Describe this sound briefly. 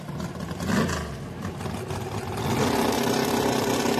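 A drag-racing pickup's engine revving hard: held at a steady high rev.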